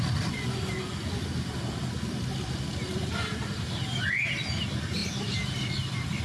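A newborn puppy gives a short rising squeak about four seconds in, with faint high squeaks here and there, over a steady low hum.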